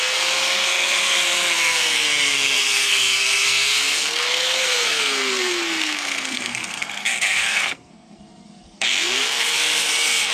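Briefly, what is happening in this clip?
Angle grinder with a metal cutting blade cutting through PVC pipe, its motor pitch dipping and recovering as the blade bites.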